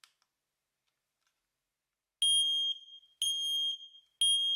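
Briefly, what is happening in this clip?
X-Sense wireless smoke alarm sounding its test alarm: loud, high beeps in three groups of three with pauses between, the temporal-three fire evacuation pattern.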